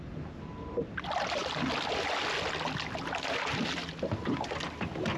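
A hooked fish thrashing and splashing at the surface beside a small boat, starting about a second in and going on in rapid bursts.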